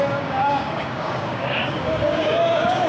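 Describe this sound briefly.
Ballpark ambience: faint, scattered voices from a sparse crowd and players, with no close voice.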